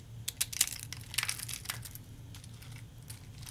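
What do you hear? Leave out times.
Dry soap curls crushed between the fingers in a plastic tub.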